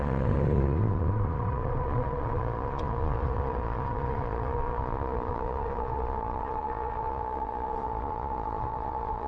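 Wind buffeting the microphone on a Rad Rover 6+ e-bike ridden fast. Under it is the geared hub motor's steady two-tone whine, which drifts slightly lower in pitch partway through as the bike slows a little.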